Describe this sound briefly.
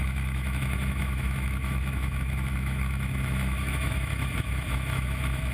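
Small engine of a mini Corvette race kart running steadily at racing speed, heard on board, with a constant rushing noise over it and a faint whine that wavers in pitch.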